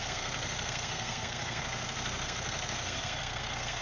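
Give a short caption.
Semi-truck's diesel engine running, heard from inside the cab, with a steady rush of road noise.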